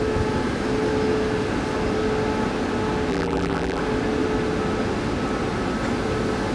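Steady hum from a TRA push-pull Tze-Chiang electric train standing at the platform before it departs. A low rumble is overlaid by one held mid-pitched tone and fainter tones above it.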